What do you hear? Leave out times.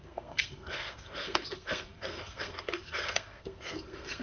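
Wooden chopsticks clicking and scraping against a ceramic bowl in quick, irregular clicks, mixed with close-up eating sounds.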